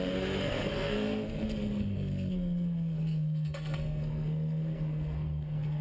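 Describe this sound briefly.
Audi DTCC touring race car's engine heard from inside the cockpit while lapping a track, its pitch climbing under acceleration and dropping off into corners several times over.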